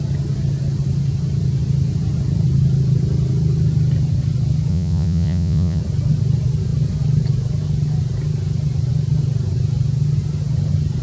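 Steady low engine hum running without a break.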